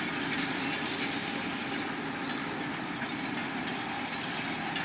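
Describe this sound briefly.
Fendt 720 Vario tractor's six-cylinder diesel running steadily under load while pulling a Kuhn five-furrow plough through grassland, with clanks and rattles from the plough.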